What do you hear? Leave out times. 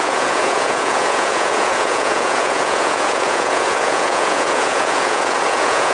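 Robinson R44 helicopter heard from inside the cabin: a steady rush of rotor, engine and airflow noise as it hover-taxis to its pad after landing.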